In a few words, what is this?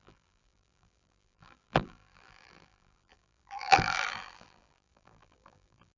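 knock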